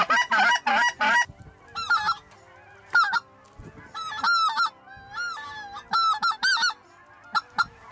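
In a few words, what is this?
goose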